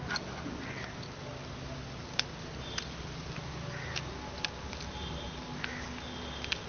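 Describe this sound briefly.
Giant freshwater prawns being cut by hand.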